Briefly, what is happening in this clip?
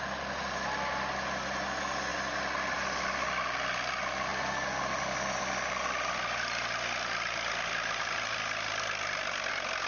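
An Erie steam shovel at work.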